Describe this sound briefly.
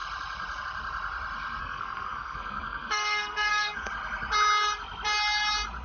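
Emergency vehicle siren sounding steadily with a fast warble.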